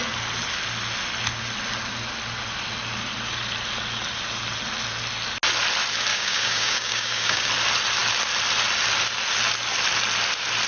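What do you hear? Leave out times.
Marinated chicken tikka pieces sizzling steadily as they shallow-fry in oil in a pan.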